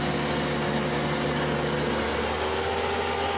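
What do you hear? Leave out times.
Hoover Caddy Vac U5117 upright vacuum's 12-amp motor and 20-blade fan running steadily with a motor whine.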